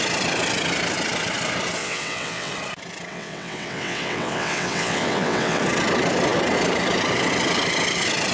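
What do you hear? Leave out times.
Toy train locomotives running on sectional track, a steady mechanical rumble and whir of motor and wheels that swells as a train passes close and fades as it moves away.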